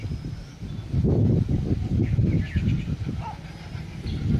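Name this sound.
wind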